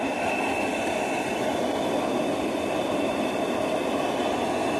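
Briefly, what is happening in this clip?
A propane wok burner running with a steady flame noise.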